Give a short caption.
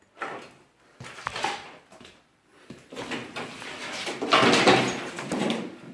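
Scraping, knocking and crunching of wood and ceiling debris during demolition, in irregular bursts.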